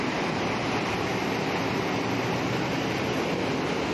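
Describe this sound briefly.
Steady, loud rush of rain and road traffic on a wet city street, with no break or change.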